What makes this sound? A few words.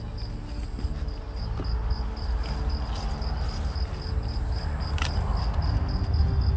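insect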